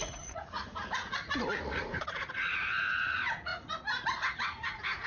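People laughing, over a run of quick, sharp claps.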